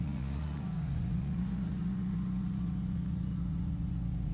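UAZ Patriot's engine held at high revs while the vehicle is stuck, its wheels spinning in soft, wet salt-marsh mud. The revs dip and climb back about a second in, then hold steady.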